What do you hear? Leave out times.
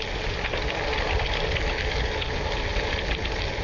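Tyres rolling over gravel.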